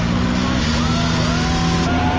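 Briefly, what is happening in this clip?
Engine of an open-top jeep-type utility vehicle running as it drives over a gravel riverbank, its revs rising and falling a few times.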